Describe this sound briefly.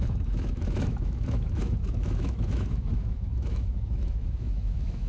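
Car driving over a wet gravel dirt road in rain, heard from inside the cabin: a loud, steady rumble of tyres and suspension with irregular knocks and rain on the windscreen.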